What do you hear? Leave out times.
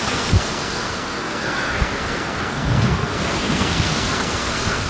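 Steady rushing wind noise buffeting the microphone, with uneven low rumble and a few short low thumps.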